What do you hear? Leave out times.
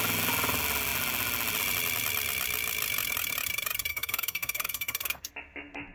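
Spark plug ignition test rig running, a bank of plugs firing in open air through solid-core plug wires.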